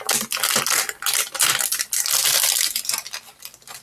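Plastic candy bag of Sour Patch Kids crinkling as it is opened and handled, a dense crackle for about three seconds that then thins out.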